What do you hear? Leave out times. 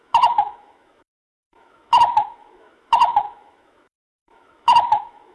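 Greater coucal calling.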